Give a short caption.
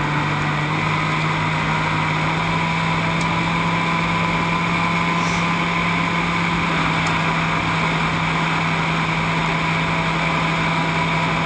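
Brushless electric motor and propeller of a Skywalker FPV plane running steadily in flight, with wind rush over the airframe.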